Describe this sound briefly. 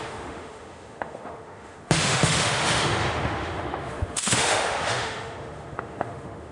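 Aerial fireworks shells firing from mortar racks.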